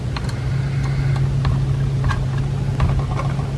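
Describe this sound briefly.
Plastic measuring spoon stirring thick glue mixture in a plastic beaker, its tip clicking and tapping against the beaker's sides at irregular intervals.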